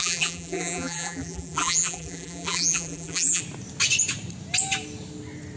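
Monkeys giving short, high-pitched squeals, about five in quick succession, each sweeping sharply up in pitch.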